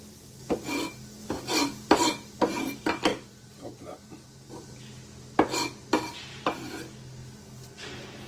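Cleaver blade knocking and scraping against a frying pan and a wooden cutting board as chopped celery and parsley are pushed into the pan: a run of sharp clicks and scrapes for about three seconds, then a second short cluster a little past the middle, over a steady low hum.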